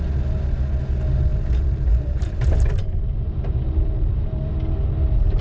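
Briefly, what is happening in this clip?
Heavy diesel engine of logging equipment running steadily at an even speed.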